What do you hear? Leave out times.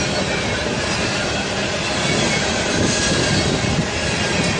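Norfolk Southern freight train of loaded covered hopper cars rolling past close by: a steady rumble of steel wheels on rail, with sharp clacks as the wheelsets cross rail joints.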